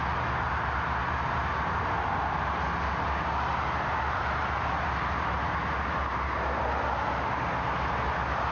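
A pair of EMD diesel locomotives passing close by, their engines running with a steady low rumble. This blends with continuous highway traffic noise.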